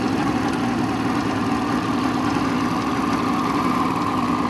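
Small boat's outboard motor running at a steady speed, moving the boat through the water.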